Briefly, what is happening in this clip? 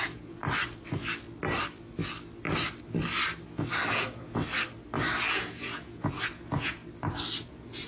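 Wooden spoon scraping and stirring a bubbling butter-and-flour roux in a nonstick frying pan.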